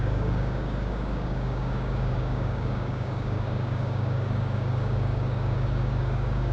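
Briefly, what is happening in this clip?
Haas TM-1P CNC mill roughing a pocket in 304L stainless steel with a roughing end mill under flood coolant: a steady machine hum under the hiss of coolant spray.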